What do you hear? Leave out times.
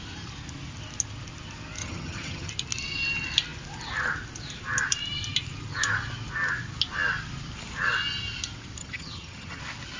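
Snake gourd bajji deep-frying in hot oil, a faint sizzle with scattered small crackling pops.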